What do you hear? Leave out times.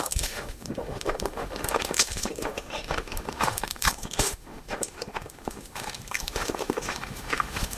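Close-miked eating sounds: slurping and chewing of sauce-coated Buldak spicy stir-fried instant noodles, with wet, sticky mouth smacks and clicks.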